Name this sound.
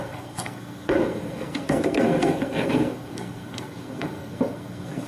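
hand tools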